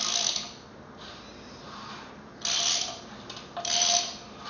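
Bare 5.3 LS V8 short block being turned over with the heads off: three short scraping, grinding strokes as the pistons move in rust-pitted cylinders.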